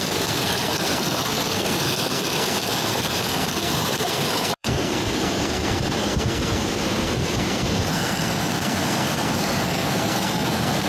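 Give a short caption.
Shallow mountain river rushing over boulders in rapids, a steady noise of white water.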